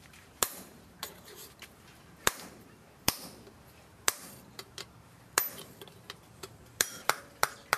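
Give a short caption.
Hand hammer striking a steel knife blade held in tongs on a small anvil, each blow with a short metallic ring.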